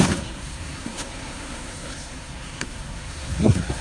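A vehicle engine running steadily nearby as a low hum. Two short, louder thumps come just after the start and near the end.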